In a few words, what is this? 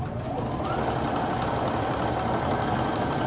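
sewing machine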